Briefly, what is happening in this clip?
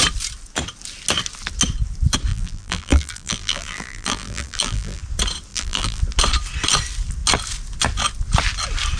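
A short-handled hoe chopping into dry, stony soil, digging out earth beside a cinder-block footing.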